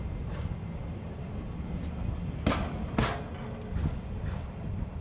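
Empty container flat wagons of a freight train rolling slowly past, their steel wheels clacking over a rail joint in pairs about half a second apart, the two axles of each bogie, over a low steady rumble. The loudest pair comes about two and a half seconds in.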